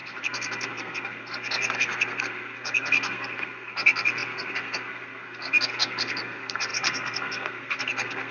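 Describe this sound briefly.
A coin scraping the coating off a paper scratch-off lottery ticket, quietly, in quick runs of short strokes with brief pauses between runs.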